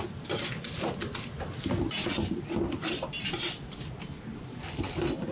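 Metal spatula and cleaver clanking and scraping on a steel griddle while a scallion pancake is lifted and chopped into pieces: irregular sharp clinks and knocks, thinning out for a moment after the middle.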